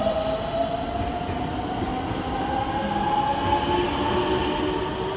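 An electric commuter train pulls out of a station. The whine of its traction motors rises steadily in pitch as it accelerates, over the rumble of its wheels on the rails.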